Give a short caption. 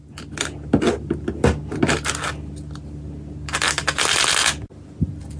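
Hands handling a Zuru Mini Brands plastic capsule ball: a few light clicks and taps.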